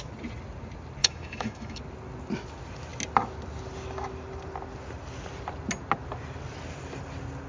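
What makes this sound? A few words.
hand tools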